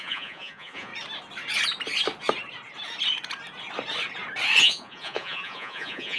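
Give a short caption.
Budgerigars chirping and squawking in a series of short, shrill calls, with a few light clicks in between.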